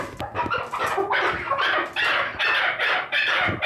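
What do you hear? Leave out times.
Caged chukar partridges calling: a fast, rapid string of repeated notes that keeps going.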